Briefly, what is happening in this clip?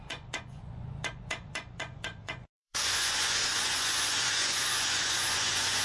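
A cordless drill whines briefly as it bores into a knife handle.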